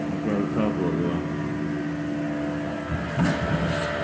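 Steady mechanical hum of several pitches held level throughout, with a single knock about three and a half seconds in.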